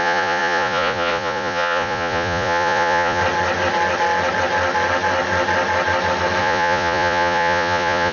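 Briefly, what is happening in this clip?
The spindle motor of a CNC 3018 Pro Max desktop router whines steadily as a 30-degree V-bit engraves isolation tracks about 0.2 mm deep in a copper-clad circuit board. The pitch shifts briefly a few times.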